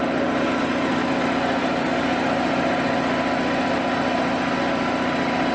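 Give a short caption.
U43102 piston air compressor, belt-driven by a 3 kW electric motor on 220 V, running steadily at an even pitch while pumping up an emptied receiver tank from zero.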